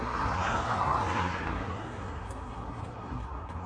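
A car passing on the adjacent road: its tyre and engine noise swells to a peak about a second in, then fades away, over a steady low rumble.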